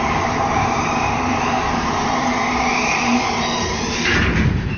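Pilawa passenger lift car travelling down, with a loud steady running hum. Near the end it comes to a stop with a low thump and the running noise dies away, followed by a couple of light clicks.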